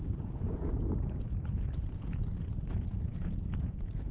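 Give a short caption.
Wind buffeting the microphone of a snowboarder riding downhill, with the board's base hissing and scraping over the snow.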